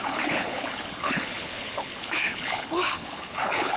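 Light water splashing as a person wades through a shallow river and lowers a bamboo basket fish trap into it, with brief wordless voice sounds in a few short bursts.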